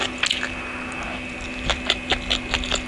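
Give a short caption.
Close-miked mouth sounds of eating by hand.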